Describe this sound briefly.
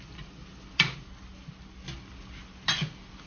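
Food being tossed in a stainless steel bowl.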